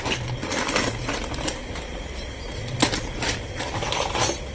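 Small steel bolts, screws and nuts clinking and rattling against each other as they are tipped out of a plastic bag onto a cloth-covered table. The clinking comes in two spells, the first at the start and the second from about three seconds in, with a sharp clink near the end.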